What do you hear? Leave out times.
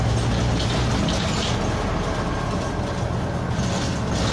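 Scania NewOmnicity city bus heard from inside the passenger cabin while driving: its engine and drivetrain give a steady low drone whose pitch rises and falls as the bus pulls away and slows, with a few brief rattles and knocks from the body and fittings.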